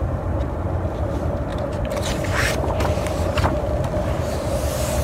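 Pages of a hardcover picture book being turned by hand: a few short paper scrapes and rustles about two to three and a half seconds in, then a soft swish near the end, over a faint steady background rumble.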